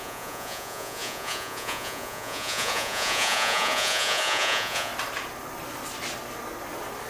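Metal hand tools clinking and knocking against metal parts in a run of scattered short clicks. About two seconds in there is a louder rush of noise lasting roughly two seconds.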